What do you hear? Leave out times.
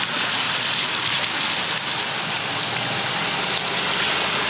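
Range Rover L405 driving through muddy water on a woodland track and a flooded lane: a steady rush of water, with brief breaks where the footage cuts.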